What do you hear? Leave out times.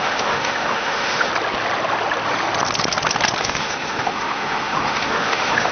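Shallow creek running steadily over stones.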